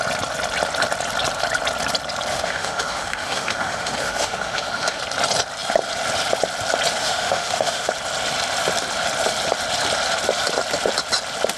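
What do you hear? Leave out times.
Chili and spice paste sizzling as it fries in oil in a metal pot, a steady hiss with frequent pops and clicks as it is stirred with a wooden spoon.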